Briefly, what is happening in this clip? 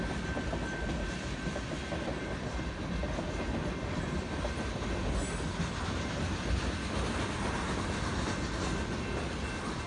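Freight cars of a passing manifest train rolling by at a grade crossing: a steady loud rumble and clatter of wheels on the rails, with a steady high ringing tone from the crossing's warning bell.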